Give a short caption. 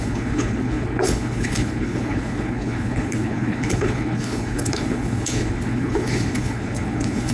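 Takeout containers being handled on a table: a foam clamshell box and a paper chili cup.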